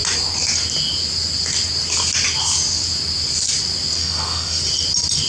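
Cats eating dry kibble from a glass bowl: a few short, sharp crunches and clicks, scattered a second or two apart and bunching together near the end, over a steady high-pitched background drone.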